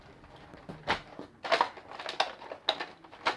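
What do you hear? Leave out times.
Irregular plastic clicks and knocks from a Nerf toy blaster being handled and snapped together.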